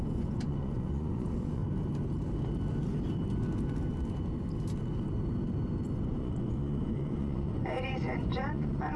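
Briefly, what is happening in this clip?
Jet airliner's cabin roar on the landing rollout, heard from a window seat over the wing: a loud, steady low rumble from the engines and wheels on the runway.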